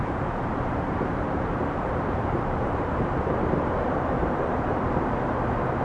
suburban wind
The sounds of the wind and ambience in a residential area.